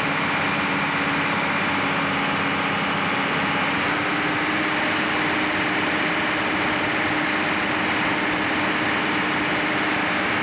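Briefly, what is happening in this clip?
Komatsu PC200-7 excavator's diesel engine running steadily, with its throttle linkage held by hand at the governor motor during warm-up, since that motor hunts up and down while cold.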